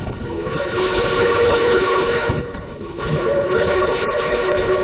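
Steam locomotive's chime whistle sounding two long blasts, a steady multi-note chord, with a short break between them about halfway through.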